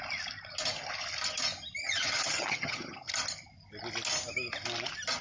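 Hand-operated, chain-driven two-row manual paddy transplanter being worked by its lever, giving metallic clacks of its mechanism about once a second.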